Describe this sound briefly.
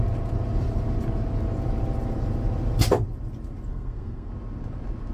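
Steady low rumble of a bus's engine heard inside the passenger cabin, with a few sharp knocks.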